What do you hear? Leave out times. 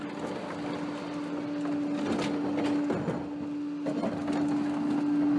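Recyclables clattering and clinking as blue recycling carts are tipped by hand into the rear hopper of a Pak-Mor rear-loading recycling truck.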